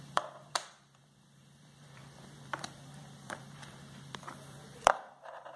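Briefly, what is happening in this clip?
Scattered clicks and taps as the flat tiles of a Pythagoras theorem puzzle model are picked up and set down on its board.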